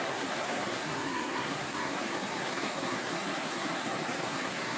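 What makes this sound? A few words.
creek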